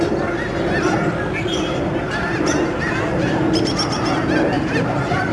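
A large flock of lesser snow geese honking, many short calls overlapping into a continuous din.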